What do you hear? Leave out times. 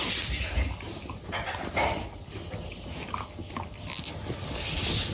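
A dog gnawing a rawhide chew held in a hand: scattered wet chomps and crunching.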